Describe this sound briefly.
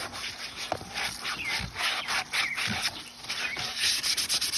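A 400-grit sanding sponge wet-sanding a panel coated with SEM texture coating, in quick repeated back-and-forth rubbing strokes that knock down the coating's high spots.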